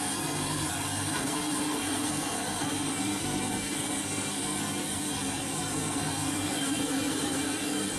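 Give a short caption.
Candy Grand'O Vita 7 kg front-loading washing machine spinning its drum at speed, the load running fairly balanced: a steady motor whine, slightly wavering in pitch, over a constant rushing hum.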